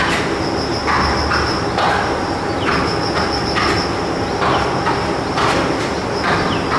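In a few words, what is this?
footsteps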